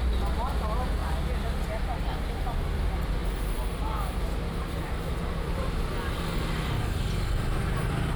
Guofu 6th St., Hualien City - Walking in the traditional market
Walking in the traditional market, traffic sound
Binaural recordings
Hualien County, Taiwan, 14 December, ~17:00